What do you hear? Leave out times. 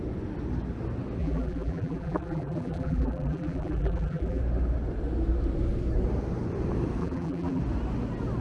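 Steady low rumbling outdoor noise with irregular gusts, typical of wind buffeting the microphone by the sea.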